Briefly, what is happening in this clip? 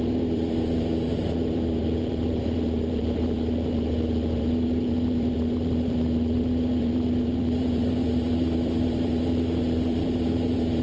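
Cessna 172SP's four-cylinder Lycoming engine and two-blade propeller running steadily in cruise flight: a loud, even drone with a strong steady low tone.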